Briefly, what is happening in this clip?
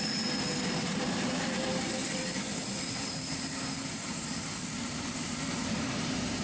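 New Jersey Transit Multilevel bi-level passenger cars rolling past close by as the train pulls out, the wheels running on the rails with thin, high squeals over a steady rumble.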